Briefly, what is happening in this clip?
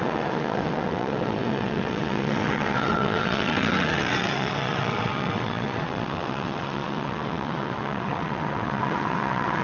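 City street traffic heard while cycling: a steady wash of motor vehicles.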